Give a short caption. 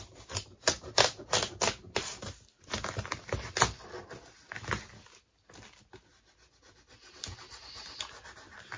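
Knife cutting the packing tape along a cardboard box's seams: an irregular run of scratching, scraping strokes of the blade on tape and cardboard.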